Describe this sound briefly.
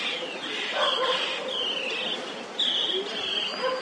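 Wild birds singing and calling together, many short falling chirps overlapping one another, with a few lower notes among them.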